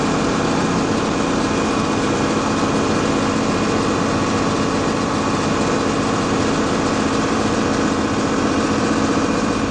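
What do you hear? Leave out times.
John Deere tractor engine running steadily under load while pulling a corn planter across the field, heard from inside the cab.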